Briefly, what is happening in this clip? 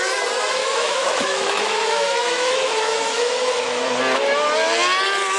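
Several 2013 Formula One cars' 2.4-litre V8 engines, one after another, downshifting into a slow corner and accelerating hard out of it on a wet track. Their high engine notes overlap and rise and fall almost without a break.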